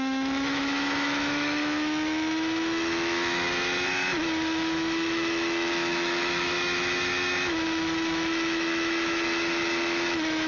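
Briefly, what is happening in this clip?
Motorcycle engine under hard throttle, heard from an onboard camera at racing speed: its pitch swells and sags smoothly through corners and jumps abruptly at several gear changes.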